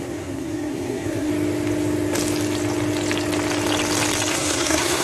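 Sliced onions and green chillies frying in oil in a kadhai, a steady sizzle that grows sharply louder about two seconds in as chopped tomato is added to the hot oil. A steady low hum runs underneath.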